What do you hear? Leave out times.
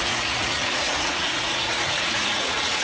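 Electric American Flyer S gauge toy trains running on layout track: a steady mechanical whir from the motors with the rumble of wheels on the rails, gradually getting louder.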